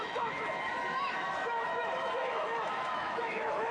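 Crowd noise in a large indoor arena: many voices talking and calling out at once, steady throughout, with no single voice standing out.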